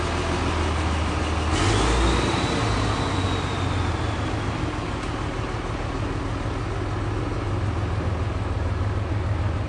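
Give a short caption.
Alvis Stalwart Mk2's newly fitted turbo diesel engine running as the six-wheeler pulls out of the shed.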